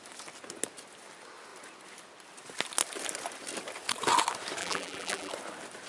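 Footsteps through dry forest underbrush, with twigs snapping and crackling and branches brushing past. The sound comes as irregular snaps and scuffs, busiest and loudest around four seconds in.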